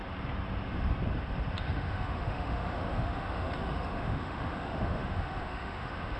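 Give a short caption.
Plow truck driving slowly, its engine running with a steady rumble of road and wind noise and a hum that shifts pitch a few times.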